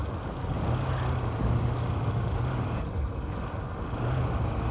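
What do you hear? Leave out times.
Motorcycle engine running as it is ridden, its steady note coming and going in stretches over wind and road noise.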